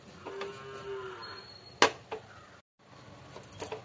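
A drawn-out animal call with a slightly arched pitch, lasting about a second, in the background. Then a sharp metallic knock about halfway through, with a lighter one just after, and a few light clinks of a steel bowl against a steel mixer jar near the end.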